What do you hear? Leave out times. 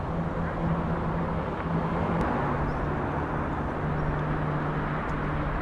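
Outdoor ambience.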